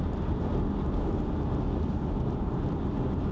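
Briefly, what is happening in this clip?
Steady low rumble of road, tyre and engine noise heard inside a car's cabin while cruising at highway speed.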